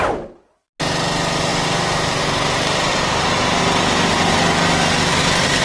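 A short whoosh falling in pitch, then a cut to a steady engine running: the track-prep rig spraying VHT traction compound onto the drag strip.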